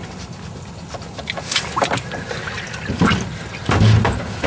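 Short splashes and knocks as hands work steelhead in the water of a boat's livewell, five or so sharp sounds starting about one and a half seconds in, with a heavier thump near the end.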